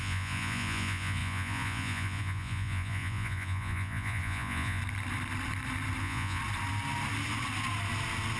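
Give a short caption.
Honda Civic Type R rally car's four-cylinder engine running hard at speed on a gravel stage, with steady road and gravel noise.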